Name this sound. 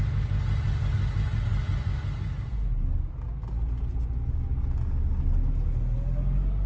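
car engine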